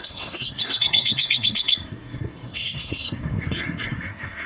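A lutino cockatiel held in the hand, calling: a fast run of sharp chirps, about ten a second, for the first two seconds, then one louder harsh squawk, then softer chirping.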